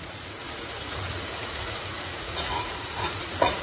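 Kadai chicken masala sizzling gently in an open kadai on medium flame, cooked down until the oil separates. Two short louder sounds come near the end.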